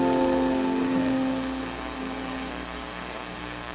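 The band's last chord rings out and fades away over about two seconds, leaving a faint, steady electrical mains hum from the sound system.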